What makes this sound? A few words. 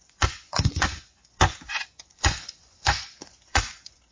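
hatchet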